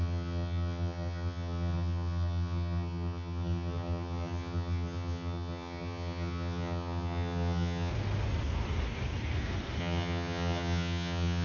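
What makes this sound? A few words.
jet airliner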